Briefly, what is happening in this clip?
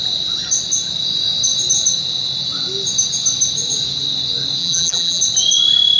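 Night-time tropical forest insect chorus: several insects trilling steadily at high pitch, with rows of short repeated chirps.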